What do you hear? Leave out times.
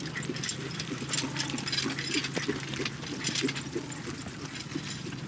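A pair of horses trotting while pulling a four-wheeled carriage: irregular hoofbeats with harness and carriage rattle, over a steady low hum.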